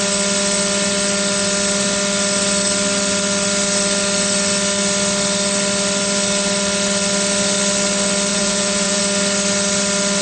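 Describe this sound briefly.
Steady electrical hum made of several constant tones over an even high hiss, unchanging throughout.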